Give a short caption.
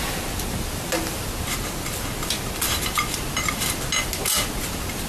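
Butter knife spreading butter on slices of bread on a ceramic plate.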